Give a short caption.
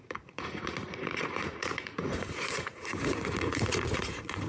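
Origami paper bunny stuffed with a twisted plastic bag, crinkling and crackling under the fingers as it is folded and pressed.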